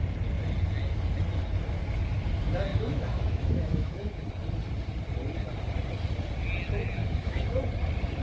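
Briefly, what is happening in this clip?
Steady low drone of a wooden fishing boat's diesel engine as it motors past close by, with people's voices in the background.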